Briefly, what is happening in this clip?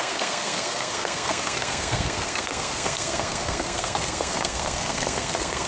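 Heavy rain falling on grass and vegetation: a steady hiss dotted with the ticks of many drops, with a few brief low bumps.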